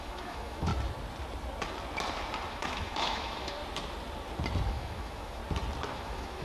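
Badminton rally: rackets striking a feather shuttlecock with sharp, crisp hits about once a second, along with low thuds of the players' footwork on the court.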